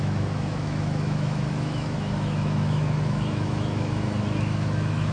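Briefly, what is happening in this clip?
A steady low mechanical hum with no change in level, with a few faint, short high chirps over it.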